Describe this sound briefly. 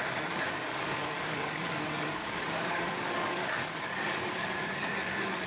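Electric kitchen blender grinding chillies and spices into a paste. A few knocks as the jar is set on its base.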